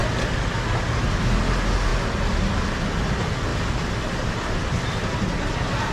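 Steady low rumble with an even hiss above it, with no distinct strikes or events.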